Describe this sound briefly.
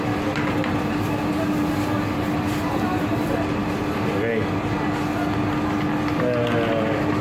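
Steady low hum of supermarket refrigerated display cases.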